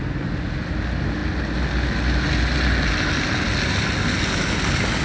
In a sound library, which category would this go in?
Sound effects > Vehicles